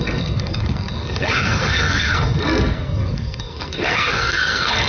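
Fishing reel ratcheting under the pull of a hooked catfish, in surges about every two and a half seconds as the angler fights the fish.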